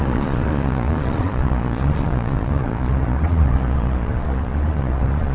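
Steady low rumble of vehicle traffic with a faint engine hum.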